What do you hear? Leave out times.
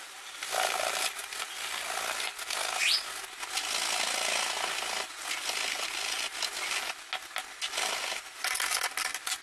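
Hand scrubbing of a copper jewelry box's ornate metal fittings: scratchy brushing and rubbing, broken by many sharp clicks and taps as the metal pieces are handled and set down.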